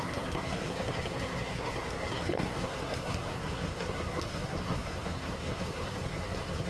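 Homemade Stirling engine and its small generator running steadily and quietly under electrical load, charging a phone at about 5 volts: a faint, even hum. One short click about two seconds in.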